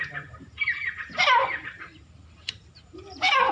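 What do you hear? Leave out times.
Caged teetar (francolins) calling.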